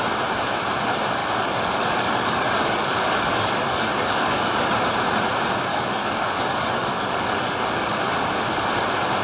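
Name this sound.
rain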